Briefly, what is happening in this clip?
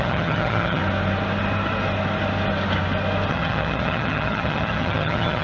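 Caterpillar 963C tracked loader's diesel engine running steadily under load while the loader pushes dirt.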